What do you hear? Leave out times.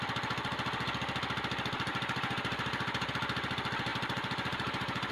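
Small boat engine running steadily at low throttle, an even, unchanging drone.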